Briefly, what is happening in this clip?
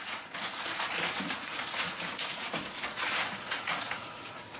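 Hands handling a small wooden platform with a metal plate and magnets: a run of irregular light clicks, taps and rattles.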